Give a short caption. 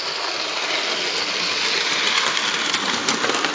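OO gauge model goods train running past on the track.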